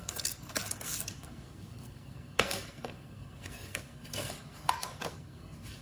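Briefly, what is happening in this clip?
Green bird's eye chilies going into hot cooking oil in a saucepan.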